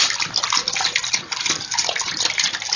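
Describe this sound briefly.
A large bully-type dog lapping water from a metal pot with its tongue: rapid, continuous splashing laps with no pause, a thirsty dog taking a long drink.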